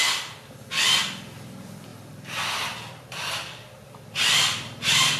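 Small electric motor of a toy remote-control car whirring in about seven short bursts, each roughly half a second long, as the car is driven forward in spurts.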